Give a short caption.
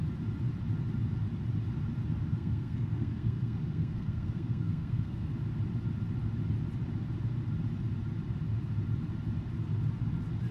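Steady low rumble of a Boeing 777-300's cabin in flight: engine and airflow noise heard from a window seat near the wing.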